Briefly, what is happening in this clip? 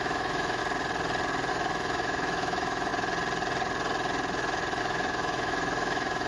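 Meiji electric piston air compressor running steadily and pumping up its tank.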